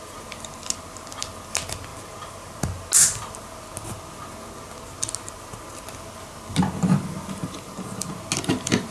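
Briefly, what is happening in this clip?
Plastic K'nex rods and connectors clicking and snapping together as they are handled and assembled.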